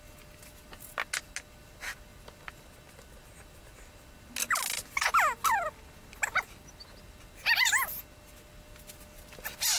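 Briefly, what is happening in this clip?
A cat meowing several times.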